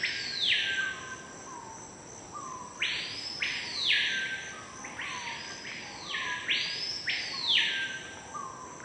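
Bird calls: a sweeping whistle that rises and then falls, repeated about every one to two seconds, often two overlapping at once, over a steady high-pitched drone.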